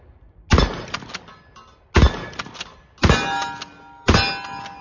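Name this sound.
shotgun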